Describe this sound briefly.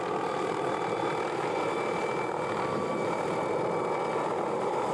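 McDonnell Douglas MD520N NOTAR helicopter flying, a steady rotor and turbine noise with a faint high turbine whine. Road traffic passes beneath it.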